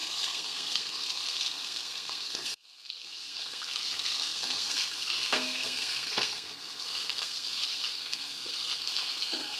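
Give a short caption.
Whole green chilies frying in hot oil in a carbon steel wok: a steady sizzle with occasional light clicks of a fork turning them against the pan. The sizzle drops out abruptly a few times and picks up again.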